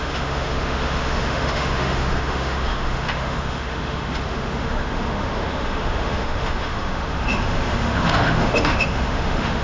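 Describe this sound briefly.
A vintage cable-operated crawler dragline's engine running steadily.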